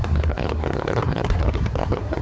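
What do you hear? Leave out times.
Aerial fireworks display: a dense run of overlapping bangs and crackles over a steady low rumble.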